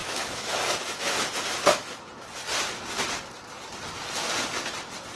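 Crinkling and rustling as packaging is undone, coming in irregular bursts, with one sharp click a little under two seconds in.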